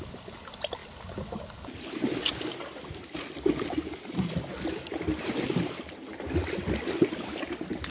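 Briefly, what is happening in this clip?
River water lapping and splashing irregularly at the shoreline.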